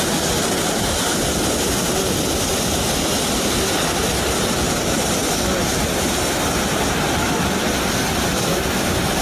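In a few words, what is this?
ocean surf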